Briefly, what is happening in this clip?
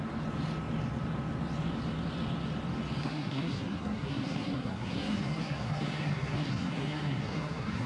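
Tracked amphibious assault vehicles' diesel engines running steadily as they drive through the surf onto the beach, with a constant low hum.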